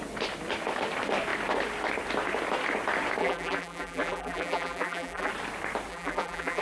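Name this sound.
applause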